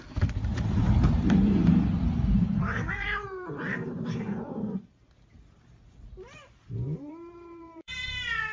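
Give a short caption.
Domestic cats meowing and yowling in a string of separate calls.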